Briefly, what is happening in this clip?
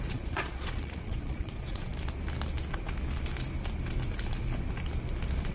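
Thin plastic food bag crinkling and crackling as it is handled and worked open by hand, in many small irregular clicks.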